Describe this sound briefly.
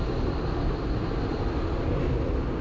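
Yamaha MT-07's parallel-twin engine running at a steady cruising pitch over wind and road rush.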